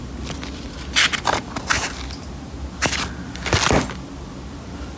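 Paper notebooks and laminated sheets rustling in a few short bursts as they are handled and shifted about. A sharp tap comes just before four seconds in.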